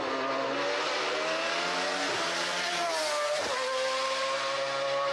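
Naturally aspirated Judd V8 of a Mercedes SLK340 hillclimb racer accelerating hard, its pitch climbing through the revs with two quick upshifts, about two and a half seconds in and again near the four-second mark, then held high.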